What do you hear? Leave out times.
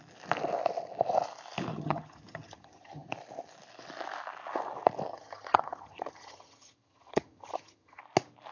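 A slim metal tool digging and scraping into crumbly blue material packed in a glass jar, close to the microphone: irregular crunching and scratching in clusters.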